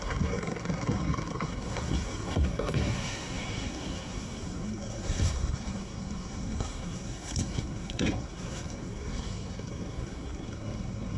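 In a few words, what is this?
engine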